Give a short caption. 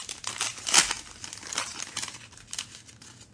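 Foil wrapper around an encased trading card being torn open and crinkled by hand.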